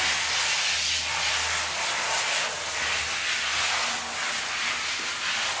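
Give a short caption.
Water spraying from a handheld shower head onto a dog's wet coat and a tiled floor, a steady hiss that wavers as the spray moves.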